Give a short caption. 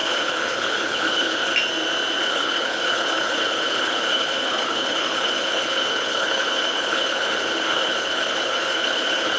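Small electric mini food processor motor running steadily with a constant whine, blending garlic and egg white while oil is drizzled in to emulsify it into a garlic dip.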